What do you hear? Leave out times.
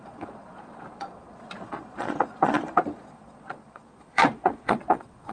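Old metal roof flashing being pried and pulled off a shingled roof edge with a hand tool: irregular metallic knocks and scrapes.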